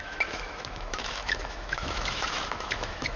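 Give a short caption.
Badminton doubles rally: sharp pops of rackets hitting the shuttlecock and short squeaks of shoes on the court surface, irregularly spaced.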